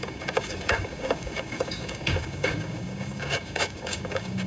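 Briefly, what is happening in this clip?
Scattered light clicks and rubbing from a hand pressing and sliding over the plastic deck of a Razor Power Core E90 electric scooter.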